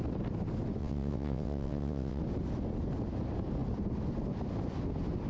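Steady low road and wind noise of a car driving along, heard from inside the moving vehicle.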